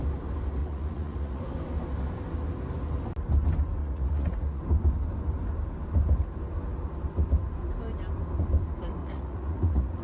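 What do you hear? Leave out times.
Steady low road and engine rumble inside a moving Honda sedan's cabin at highway speed, with a few scattered small clicks and knocks.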